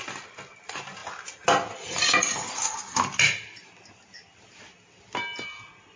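Stainless steel plate and cake tin clattering against each other as the tin is turned out onto the plate, with two sharp clanks in the middle, then a short metallic ring near the end.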